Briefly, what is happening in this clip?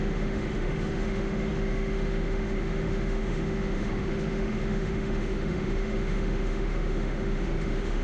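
Fiat 80-90 DT tractor's diesel engine running steadily under way on a gravel road, heard loud from inside the cab.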